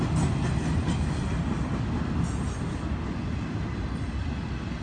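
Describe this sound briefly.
Intermodal freight train's container and trailer flatcars rolling past on the rails.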